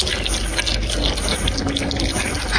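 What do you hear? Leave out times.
Red panda chewing orange segments.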